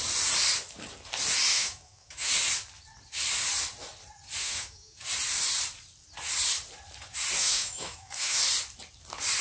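Push broom sweeping dust and grit across a concrete slab: about ten scratchy, hissing strokes, roughly one a second, then a few short quick flicks near the end.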